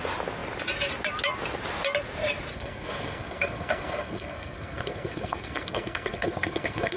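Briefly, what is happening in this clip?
Hard dried wild chestnut pieces dropped by hand into a metal mess tin of glutinous rice, clicking and clattering against the tin in small clusters.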